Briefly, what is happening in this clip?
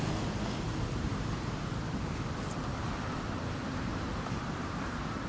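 An engine passes.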